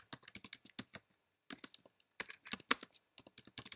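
Typing on a computer keyboard: two quick runs of keystrokes with a short pause about one and a half seconds in.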